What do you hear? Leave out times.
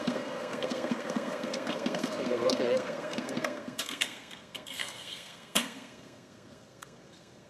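Commercial planetary stand mixer running with a steady hum and a busy clatter of small clicks as its flat beater works a stiff chocolate bar dough.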